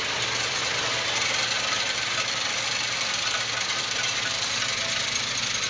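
Vibratory bowl tumbler running steadily with a dense, even rattle of media and once-fired brass cases over a steady low hum.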